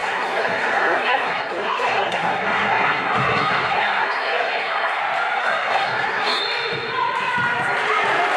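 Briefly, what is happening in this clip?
Basketball game on a hardwood gym floor: the ball dribbling, short high sneaker squeaks and players' and spectators' voices echoing in the hall.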